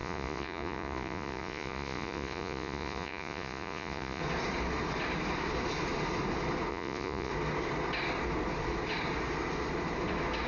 Cerro Sombrero, Región de Magallanes y de la Antártica Chilena, Chile - storm log - antenna II, fence
hilltop atenna II, contact mic on fence, wind force SW 31 km/h
Cerro Sombrero was founded in 1958 as a residential and services centre for the national Petroleum Company (ENAP) in Tierra del Fuego.
March 2019